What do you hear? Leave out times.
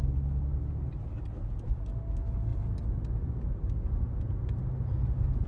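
Steady low rumble of a car in motion, engine and road noise heard from inside the cabin.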